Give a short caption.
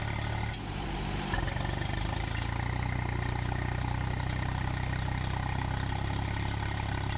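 Swaraj tractor diesel engines running hard while one tractor tows another, chained, out of deep sand.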